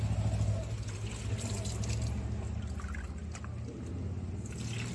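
Water sloshing and trickling in a plastic basin as hands work a clay Ganesh idol about under the water to dissolve it, over a steady low rumble.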